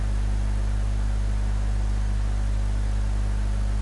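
Steady low electrical hum with a faint hiss underneath.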